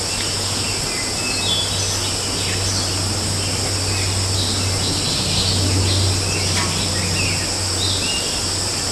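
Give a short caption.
Outdoor ambience dominated by a steady, high-pitched insect chorus, over a continuous low hum, with scattered short faint sounds.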